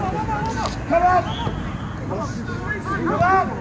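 Players' voices shouting and calling to one another across an outdoor football pitch during play.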